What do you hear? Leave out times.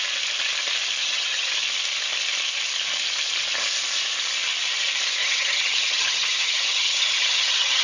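Skinless chicken thighs and drumsticks sizzling in hot canola oil in a stainless steel pan: a steady frying hiss, with a few light clicks scattered through it.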